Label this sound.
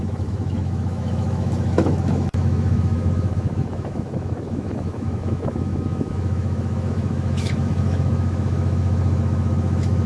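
boat engine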